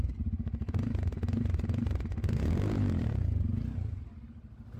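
Bajaj Pulsar N250's 250cc single-cylinder engine running through its twin-outlet exhaust, just started to demonstrate its sound. The revs rise briefly about two and a half seconds in and fall back near the end.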